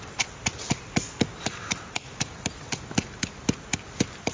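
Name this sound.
mortar and pestle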